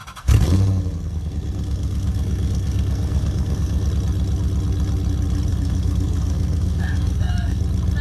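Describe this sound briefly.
Dodge Durango R/T's 5.9-litre V8 cranked and started.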